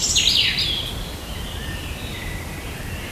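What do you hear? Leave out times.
Forest ambience of birds singing.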